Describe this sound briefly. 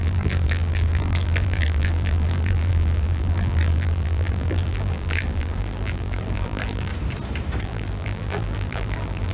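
Baby kitten suckling milk hard from a feeding syringe.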